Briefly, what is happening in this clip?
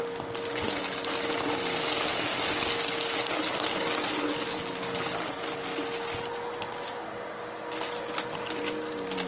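Numatic Hetty canister vacuum cleaner running with a steady motor hum and high whine, with scattered small crackles as it picks up mess.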